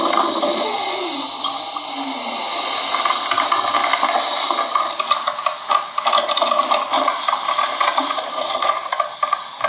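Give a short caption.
Coffee machine running: a steady hiss of steam with irregular sputtering crackles and a few short, falling gurgles.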